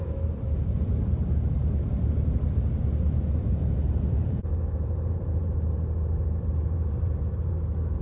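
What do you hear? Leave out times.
Cabover semi truck's diesel engine running under load, pulling a loaded cattle trailer, heard from inside the cab as a steady low drone.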